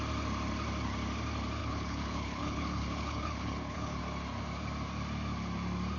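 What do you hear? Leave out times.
Triumph Street Triple 675R's 675 cc inline three-cylinder engine idling steadily.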